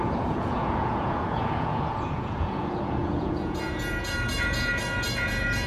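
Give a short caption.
Low background rumble.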